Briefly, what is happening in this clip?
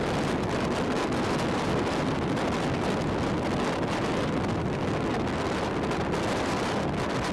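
Loud wind buffeting the microphone of a camera filming from a moving vehicle, mixed with the vehicle's engine and road noise.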